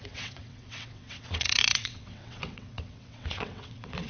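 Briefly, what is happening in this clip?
Hand ratchet clicking in several short runs of rapid clicks, with scattered single clicks between, as it turns a caliper piston tool to wind the screw-type piston out of a rear brake caliper. A steady low hum lies underneath.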